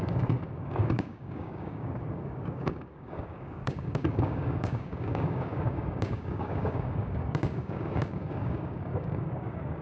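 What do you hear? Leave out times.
Fireworks display: aerial shells bursting in an irregular string of sharp bangs, some twenty-five of them, over a steady low rumble.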